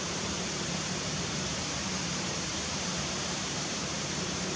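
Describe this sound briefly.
Steady, even hiss of outdoor background noise, brightest in the high range.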